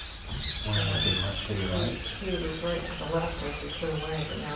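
Wetland nature ambience: a steady, high-pitched insect chorus of crickets or cicadas, with many short, repeated animal calls overlapping beneath it.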